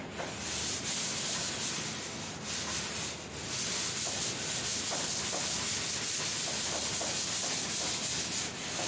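A chalkboard eraser being wiped across a chalkboard to rub out chalk, in repeated strokes that make a soft scrubbing hiss rising and falling with each stroke.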